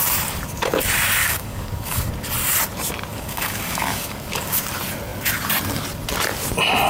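A grout float smearing and scraping grout across small mosaic tiles: faint, repeated rasping strokes with a few light clicks, and a longer scrape near the end.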